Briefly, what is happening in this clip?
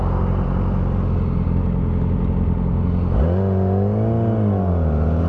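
Motorcycle engine running on the road.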